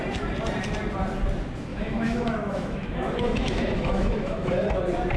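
Indistinct conversation at a restaurant table, with a few sharp clinks of cutlery on plates.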